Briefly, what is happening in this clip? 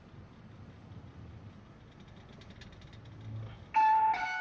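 Cabin noise inside a car driving slowly: a steady low engine and road rumble.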